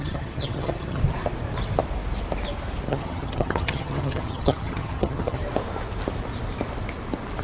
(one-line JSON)
{"title": "Rynek Kosciuszki, Bialystok, Poland - main square ambience", "date": "2013-05-24 09:37:00", "latitude": "53.13", "longitude": "23.16", "altitude": "141", "timezone": "Europe/Warsaw"}